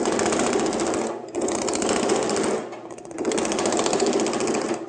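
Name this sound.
power hammer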